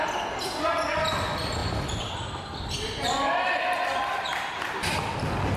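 Live basketball play on a hardwood court: the ball bouncing on the floor as it is dribbled and passed, with voices calling out a couple of times.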